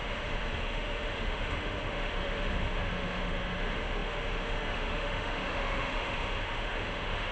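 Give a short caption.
Passenger train running steadily, heard from inside the carriage: an even rumble of wheels on the rails.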